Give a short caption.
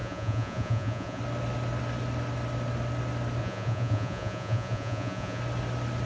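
Pool pump running with a steady electric-motor hum while it draws air in through a leaking PVC fitting on its plumbing.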